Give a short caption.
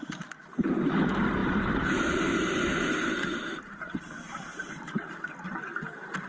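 Scuba diver breathing underwater through a regulator.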